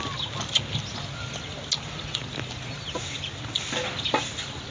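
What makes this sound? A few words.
chicken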